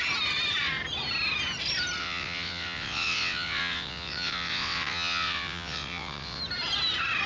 istanbul moeven - istnabul moeven
istanbul, bosporus, golden horn, animals